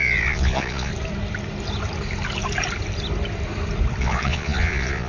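Small waves lapping and washing on the muddy bank of a tidal creek, over a steady low rumble.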